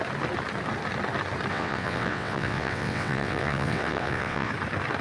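Steady rain falling, a dense patter of drops close by, with a motorcycle engine running faintly underneath.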